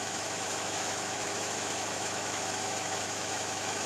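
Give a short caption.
Engine of a Niftylift SD64 self-propelled boom lift running steadily as the machine drives.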